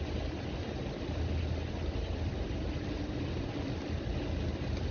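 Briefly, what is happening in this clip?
Steady driving noise inside a moving car's cabin on a rain-soaked highway: engine drone and tyres running on wet pavement.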